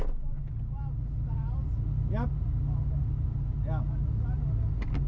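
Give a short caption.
The engine of a snow plow machine running steadily as it pushes slushy snow, heard from inside the cab as a heavy low rumble. Scattered sharp clicks and knocks sound over it.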